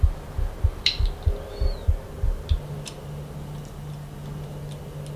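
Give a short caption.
Small sharp clicks and ticks of metal and plastic parts as the cutters and retaining rings are worked out of a Philips rotary electric shaver's head by hand.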